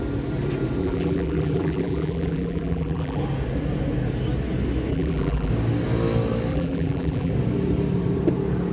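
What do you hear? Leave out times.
Suzuki Cultus's 1.0-litre three-cylinder engine running, heard from inside the cabin, its pitch rising and falling as it is revved a few times.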